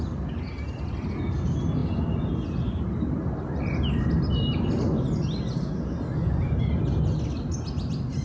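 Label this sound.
songbirds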